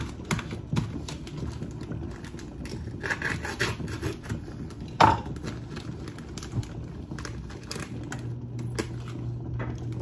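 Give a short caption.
Plastic-foil sachets of sinigang (tamarind soup base) mix crinkling and clicking as they are handled and poured into a stainless steel pot.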